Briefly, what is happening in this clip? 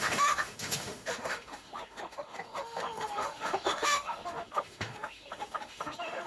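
A flock of chickens, hens and a rooster, clucking and calling continuously.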